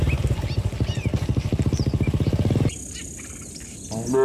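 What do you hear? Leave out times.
Cattle mooing on and off: about five drawn-out moos.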